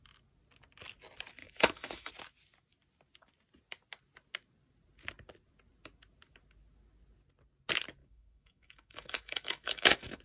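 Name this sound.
snack chewing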